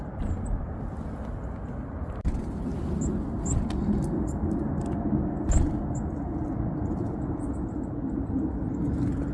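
Scattered faint, very high, short chirps of small tits over a steady low outdoor rumble, with a soft tap just after the middle.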